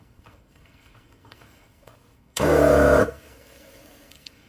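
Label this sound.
air compressor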